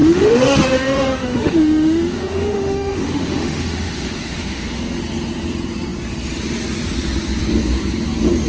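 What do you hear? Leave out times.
High-performance car engines revving as cars pull out: a BMW M3 sedan's engine rising and falling.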